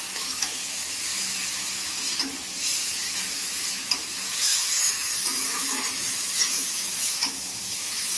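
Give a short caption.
Chow mein noodles sizzling in a black wok on a gas stove while a steel spatula stirs and tosses them, with irregular scrapes and clatters of the spatula against the pan over a steady frying hiss.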